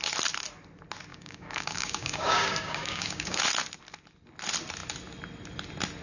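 Clear plastic packaging bag crinkling in several short bursts as a sponge cake-roll squishy is squeezed through it by hand.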